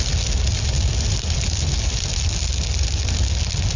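Fire burning: a steady low rumble with many scattered sharp crackles and pops.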